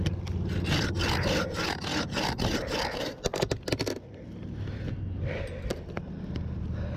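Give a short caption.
Bow saw cutting through a fallen tree limb: rapid back-and-forth strokes of the blade rasping through the wood, over a steady low hum.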